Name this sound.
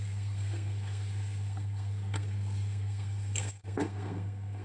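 floodlight handling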